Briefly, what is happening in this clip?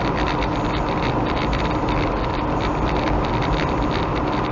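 Car driving along a sealed country road, heard from inside the cabin.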